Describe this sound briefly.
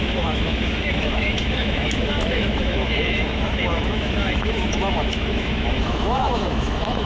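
Indistinct voices of several people talking in the background over a steady low rumble.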